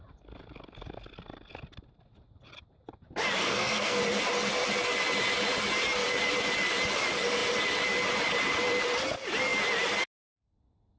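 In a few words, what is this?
belt sander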